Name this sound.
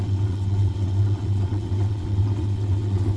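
electric motor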